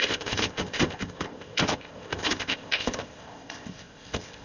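Irregular knocks, clunks and rattles of a vehicle sunroof frame being worked loose from the roof opening by hand, with a sharp knock a little under two seconds in the loudest.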